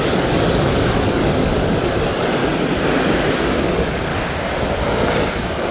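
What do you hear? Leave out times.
Ocean surf breaking and washing over shoreline rocks, a steady noise that swells and eases, with wind buffeting the microphone.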